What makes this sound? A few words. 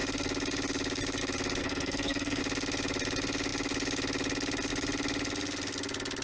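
steam engine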